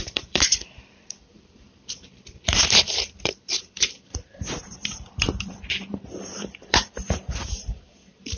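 Handling noise from fingers rubbing and knocking on the recording phone: irregular scratchy rustles broken by sharp clicks, in uneven bursts.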